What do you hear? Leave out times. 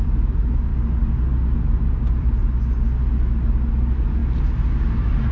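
BMW Z4 E85 roadster driving along with the roof down, heard from the open cabin: a steady low rumble of engine and road noise.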